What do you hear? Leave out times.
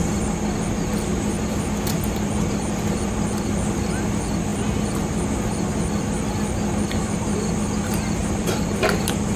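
Crickets chirring steadily with a low steady hum beneath, and a few soft clicks and smacks of a person chewing food.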